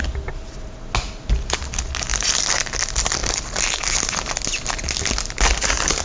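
Foil wrapper of a hockey card pack crinkling and tearing as it is ripped open by hand, starting about one and a half seconds in after a single sharp tick.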